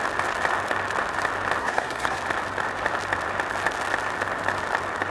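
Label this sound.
applause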